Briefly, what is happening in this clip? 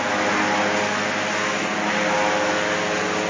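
A steady mechanical drone, an engine or motor running at an even pitch throughout.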